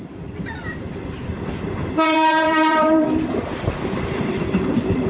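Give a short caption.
Horn of a KiHa 35 diesel multiple unit sounding repeated single-note blasts.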